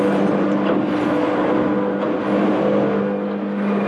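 Twin Honda outboard motors running steadily at high speed, a constant even drone, over the rush of water from the boat's wake.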